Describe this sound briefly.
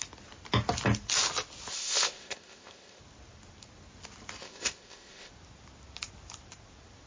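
Plastic photo sleeves and a kraft paper envelope crinkling as they are handled, in two bouts with a pause between.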